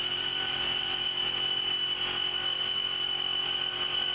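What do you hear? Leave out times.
Laser fabric cutting machine running, with a steady high-pitched whine over a constant machine hum.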